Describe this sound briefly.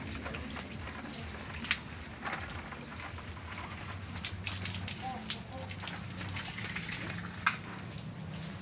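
Light rain pattering on garden foliage and paving, with scattered sharp drips and taps.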